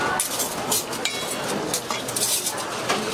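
Metal tongs clinking against stainless steel bowls in a series of sharp clicks as greens are picked up and dropped into a stainless mixing bowl, over steady background chatter.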